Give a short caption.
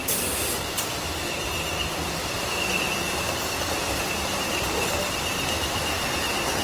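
Model trains running on a large layout.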